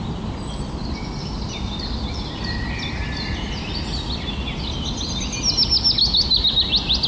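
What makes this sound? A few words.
finch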